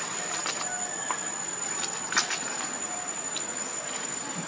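Insects droning steadily at one high pitch over a background hiss, with a few faint clicks, the clearest about two and a half seconds in.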